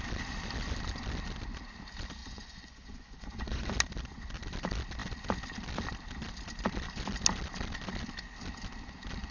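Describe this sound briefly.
Mountain bike rolling fast down a loose-stone trail: tyres and frame rattling and clattering over rocks in irregular knocks, with wind rumble on the microphone.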